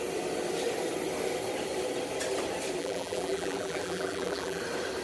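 Steady hissing roar of a gas stove burner, with a few faint clicks.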